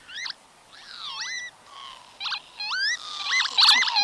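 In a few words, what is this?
animal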